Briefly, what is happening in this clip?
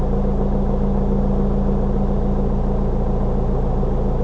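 A steady, unchanging low mechanical hum made of several even tones.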